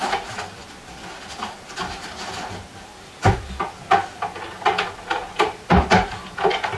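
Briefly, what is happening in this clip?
Heavy rubber-insulated welding cables and an electrode holder being handled: rubbing and rustling, with irregular knocks and clacks as they are set down on the welder's housing and the bench.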